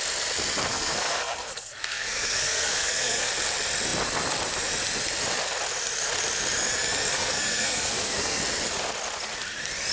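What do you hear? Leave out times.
Radio-controlled car's motor whining, rising in pitch again and again as it accelerates, over a rough rumble from its wheels on cracked paving. The sound drops out briefly a few times when the throttle is let off.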